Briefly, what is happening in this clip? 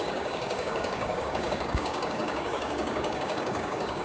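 Corn-puff snack production line running: the twin-screw extruder, conveyors and rotating stainless-steel drum make a steady mechanical rattle with a thin, constant high whine.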